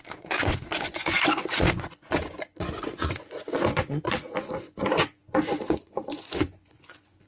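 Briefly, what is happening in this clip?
Handling noise from an airsoft pistol and its magazine being set into a shaped polystyrene foam box insert: irregular rustling, scraping and light knocks.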